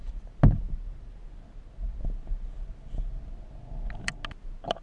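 Close handling noise: one loud thump a little over half a second in, low rumbling, and a few sharp clicks and knocks near the end, as gear is handled at the motorcycle.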